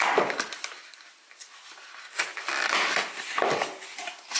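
Hands handling a large cardboard eyeshadow palette box: scraping, rustling and light knocks of the cardboard, in two bursts with a quieter pause between.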